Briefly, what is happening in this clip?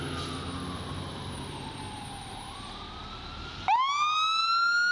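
Fire engine's Federal Q2B mechanical siren wailing.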